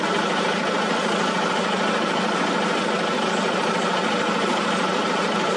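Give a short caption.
A vehicle engine idling steadily, with an even hum that does not change.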